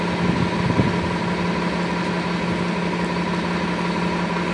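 City transit bus engine idling: a steady, unchanging hum, with a brief rustle about half a second in.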